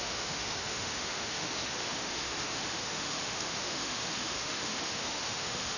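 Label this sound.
rain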